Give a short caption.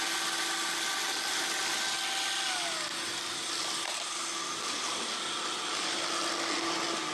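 Robot vacuum cleaners running on a hard tile floor: a steady whir with several motor tones at different pitches and a few short clicks and knocks.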